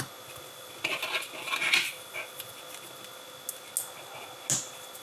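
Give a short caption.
Plastic LEGO bricks being handled and pressed together: scattered sharp clicks and snaps.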